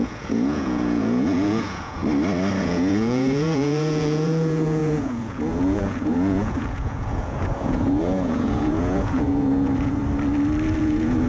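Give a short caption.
Enduro motorcycle engine, heard on board from the rider's helmet camera, revving up and falling away again and again through gear changes and throttle lifts.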